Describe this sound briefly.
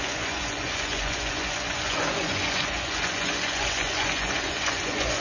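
Sliced shallots, garlic and spices frying in oil in a nonstick wok: a steady, soft sizzle with faint scattered crackles.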